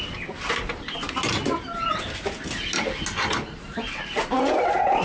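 Chickens clucking, with scattered clicks and a low rumble near the end.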